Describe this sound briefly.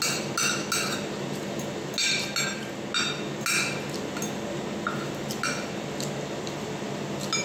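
Metal spoon and fork clinking and scraping against a ceramic plate during eating.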